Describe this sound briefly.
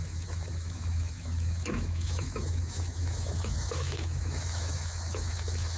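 Beef strips and vegetables sizzling on a griddle pan over a portable gas stove.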